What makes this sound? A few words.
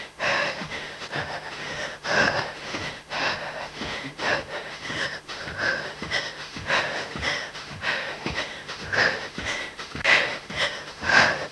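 breathing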